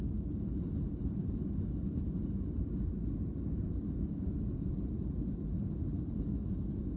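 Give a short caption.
Cabin noise inside a jet airliner rolling on the ground after landing: a steady low rumble of the engines and wheels, unchanging throughout.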